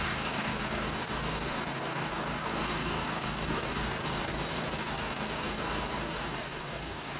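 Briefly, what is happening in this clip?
Wood-Mizer LT35 hydraulic sawmill running under load as its band blade cuts a slab from a walnut log, a loud steady engine and saw noise.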